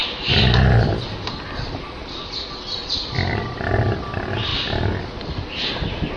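Cow groaning in low, rough bursts, about half a second in and again around three and a half to four and a half seconds in. It is a distress sound that is put down to the itching and irritation of a tick infestation.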